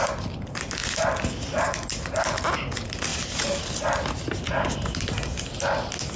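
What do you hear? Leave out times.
Origami paper crinkling and rustling as it is creased and collapsed by hand, in many short crackles.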